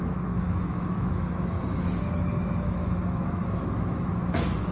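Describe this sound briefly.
Automatic tunnel car wash machinery heard from inside a car: a steady low hum and rumble with water and foam spraying over the car.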